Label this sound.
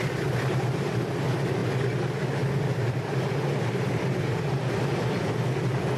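freight train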